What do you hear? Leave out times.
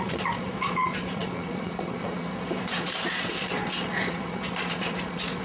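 Toy poodle puppies' claws clicking and scrabbling on a hard wooden floor as they play, in bursts of quick clatter, with a small ball knocking about, over a steady low hum.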